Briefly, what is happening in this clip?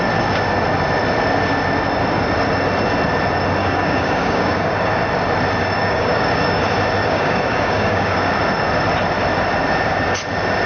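Southern Pacific and Cotton Belt diesel locomotives rolling slowly past, their engines running with a steady rumble. Thin, steady high-pitched tones sit over the rumble.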